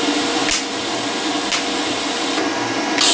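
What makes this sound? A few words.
TIG welder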